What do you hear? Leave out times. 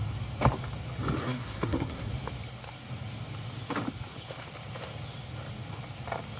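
Gloved hand digging and scraping through loose potting soil in a plastic tub, with a few sharp knocks.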